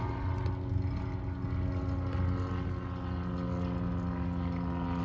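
Wind buffeting the microphone and tyres rolling on pavement while riding a bicycle, with a steady hum running under it.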